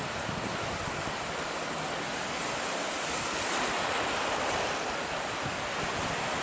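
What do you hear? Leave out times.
Choppy sea and breaking surf with steady wind buffeting the microphone.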